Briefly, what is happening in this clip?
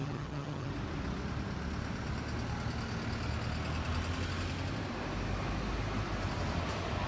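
Road traffic on a city street, with a bus engine running as the bus passes close by; a steady low hum over a haze of tyre and engine noise.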